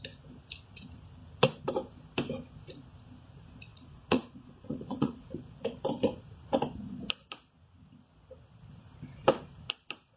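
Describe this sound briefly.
Scattered small clicks, taps and knocks from fingers handling the parts of a disassembled Nokia 6600 slide phone, pressing on its display connector and circuit board, with a few short clusters of louder knocks.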